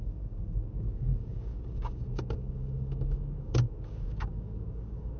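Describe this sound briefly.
Cabin noise of a Škoda Karoq 2.0 TDI four-cylinder diesel SUV on the road, gently gaining speed from about 70 to 80 km/h: a steady low rumble of engine and tyres.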